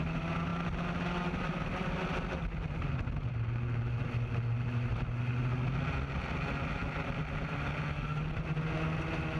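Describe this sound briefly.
Racing kart's two-stroke engine running hard, heard from onboard.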